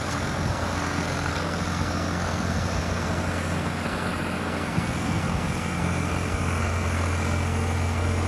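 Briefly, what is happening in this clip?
Ford 555 backhoe-loader's engine running steadily at a low, even speed while the machine moves and works its hydraulics.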